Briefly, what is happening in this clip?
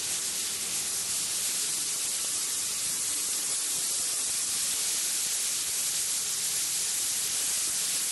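HDPE pipe shredding and washing line running: a loud, steady rushing noise from the machinery.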